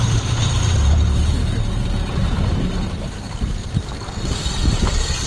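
Twin Suzuki outboard motors running steadily at trolling speed: a low hum under an even hiss.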